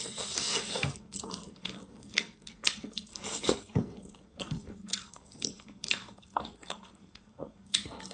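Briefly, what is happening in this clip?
Mouth sounds of eating pickled pork feet by hand: biting and chewing the meat off the bones, with wet smacking and many short, irregular clicks.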